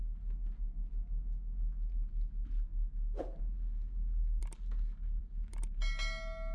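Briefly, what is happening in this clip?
Jiekai modular motorcycle helmet being pulled on and its chin strap worked.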